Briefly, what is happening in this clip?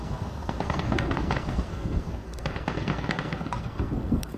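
Skyscraper fireworks display.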